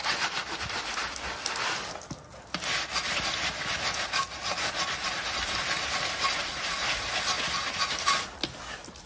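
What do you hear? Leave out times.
Bristle wheel brush scrubbing the soapy alloy wheel of a Porsche 986 Boxster in quick back-and-forth strokes, with brief breaks a few times.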